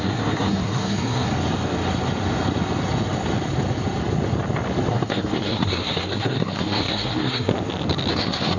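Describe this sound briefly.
Wind buffeting the microphone on a moving motorcycle, mixed with engine and road noise, as a steady loud rush.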